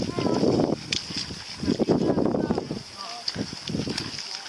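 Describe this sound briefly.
Wind buffeting the microphone in irregular gusts.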